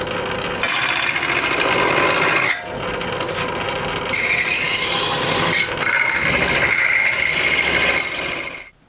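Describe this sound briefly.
Light clicks and taps as the annealed copper disc is handled on the lathe.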